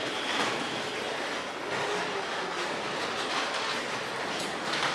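Steady ambient noise of a busy railway station concourse: a continuous wash of crowd noise and footsteps.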